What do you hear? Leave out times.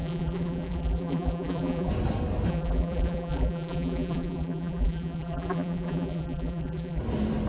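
Long freight train of empty trash container cars rolling past a grade crossing, a steady rumble of wheels on rail with some clickety-clack, heard from inside a car.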